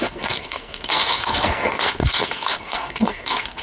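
Wood fire in a metal fire bowl crackling, with irregular sharp pops and snaps.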